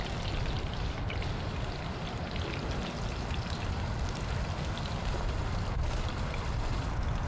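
Hot oil sizzling and crackling steadily as fish fries in a skillet and fries cook in a pot of oil.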